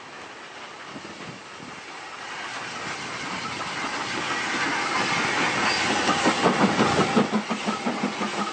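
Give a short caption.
Hudswell Clarke 0-6-0 saddle tank steam locomotive hauling a coach past at close range, with steam hissing and wheels clicking over the rail joints.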